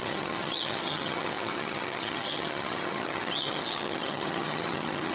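A small bird chirping, short two-part calls about every two seconds, over a steady faint background rumble.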